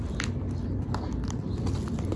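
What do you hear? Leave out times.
Clear plastic treat bag crinkling as it is handled, in scattered small crackles over a low steady hum.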